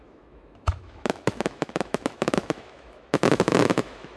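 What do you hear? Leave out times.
Weco aerial firework shells bursting with sharp bangs throughout.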